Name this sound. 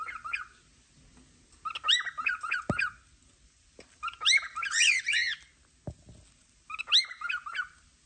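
cockatiel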